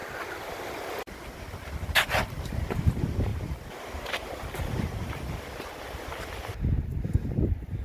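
Wind buffeting a handheld camera's microphone outdoors: a gusty low rumble with a steady hiss, broken by a brief dropout about a second in.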